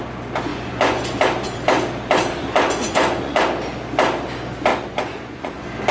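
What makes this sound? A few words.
hammer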